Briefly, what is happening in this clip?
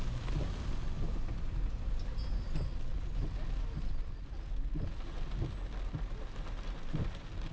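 Rain drumming on a car's roof and windshield, heard from inside the car, with many separate drop strikes over a steady low rumble.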